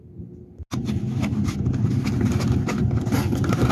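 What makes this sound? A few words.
air fryer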